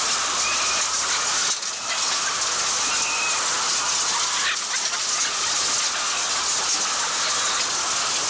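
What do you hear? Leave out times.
Loud, continuous din of a large flock of caged laying hens clucking and calling together in a battery-cage hen house.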